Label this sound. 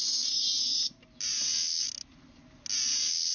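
cicada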